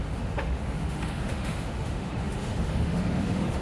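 Steady low vehicle rumble heard from inside a car with its window down, with a faint hum running through the second half.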